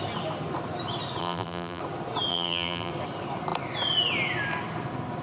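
Four high animal calls, each falling in pitch, the last two longer and stepping down as they fall, over a steady low hum. A single sharp click comes just before three and a half seconds in.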